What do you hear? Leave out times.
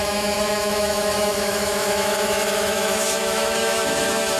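DJI Phantom 2 quadcopter hovering close by: its four brushless motors and propellers make a steady buzz of several stacked tones.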